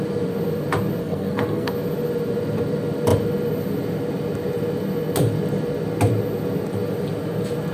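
Steady hum of laboratory equipment, with a handful of light clicks at irregular moments.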